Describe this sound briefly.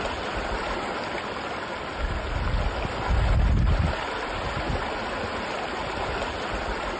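A mountain waterfall running as a shallow cascade over rock slabs: a steady, even rush of water.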